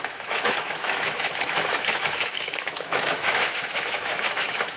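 Potting soil being scooped and poured into a flower pot: a steady rustling crackle of many small ticks.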